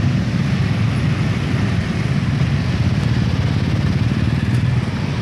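A dense stream of small motorcycles and motor scooters riding past close by, their engines running together in a steady mass.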